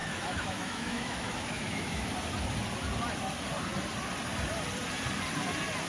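Water-park poolside ambience: faint distant voices of people chattering and calling over a steady rushing noise, with wind buffeting the microphone.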